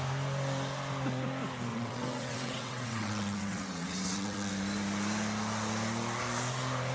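Chevrolet Malibu sedan's engine held high in the revs as it spins its wheels sliding through mud, the pitch sagging about halfway through and climbing back. The spinning tyres and flung mud add a steady rushing noise.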